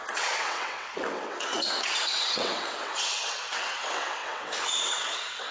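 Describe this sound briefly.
Table tennis rally.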